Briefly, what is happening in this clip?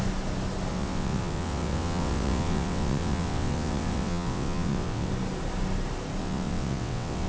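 Yanmar 6LPA-STP inline-six turbocharged diesel inboard of a Pursuit 31 Offshore Express running steadily under way: a steady low drone, heard from inside the cabin and helm.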